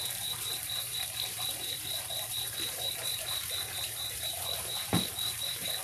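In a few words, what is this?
cricket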